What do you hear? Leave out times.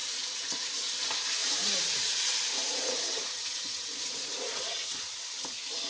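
Mutton and marrow bones (nalli) frying in hot oil with spices in an aluminium pressure-cooker pot, stirred with a metal spoon: a steady sizzle with scattered clicks of the spoon. This is the bhuna stage of cooking nihari, searing the meat and spices.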